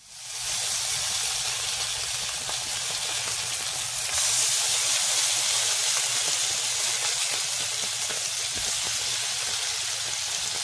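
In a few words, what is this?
hiss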